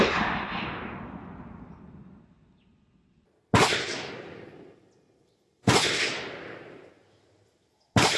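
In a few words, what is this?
rifle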